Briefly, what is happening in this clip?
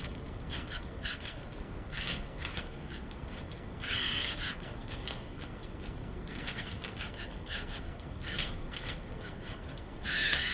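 LEGO Mindstorms NXT robot turning and flipping a Rubik's cube.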